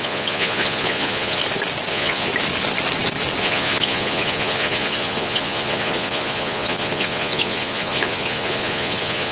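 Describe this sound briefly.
Steady rain falling on a small garden pond: an even soft hiss dotted with many sharp individual splashes of drops hitting the water.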